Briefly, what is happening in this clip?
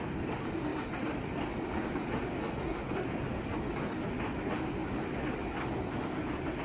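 Diesel locomotive hauling a freight train passes at speed.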